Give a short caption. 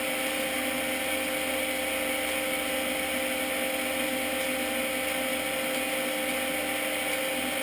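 Metal lathe running steadily, its motor and gearing giving a constant hum with a few clear steady tones, while the bore of a steel boss is machined out to size.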